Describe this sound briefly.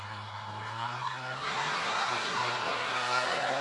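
Mega truck's engine idling steadily before its run.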